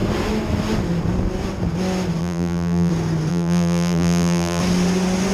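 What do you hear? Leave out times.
A Pony-class dirt-track race car's engine, heard from inside the car, running hard for lap after lap.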